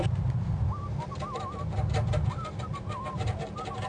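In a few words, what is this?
palette knife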